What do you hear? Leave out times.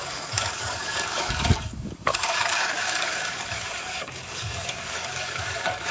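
Scotts 16-inch push reel mower cutting grass: the spinning reel gives a steady rattling whir as it is pushed. It breaks off briefly a few times, with a couple of low thumps.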